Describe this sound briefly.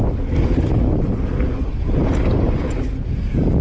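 Mountain bike riding fast down a dirt flow trail: a steady rush of wind on the GoPro's microphone and tyre noise on dirt, broken by frequent short knocks and rattles from the bike over bumps.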